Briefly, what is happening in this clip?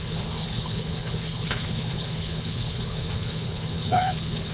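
Steady high-pitched insect buzzing fills the air, with a low steady hum beneath.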